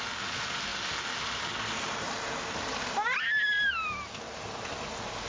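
Water from a garden hose running steadily into a foam-filled plastic tub, a loud even hiss. About three seconds in, a young child gives a high squeal lasting about a second.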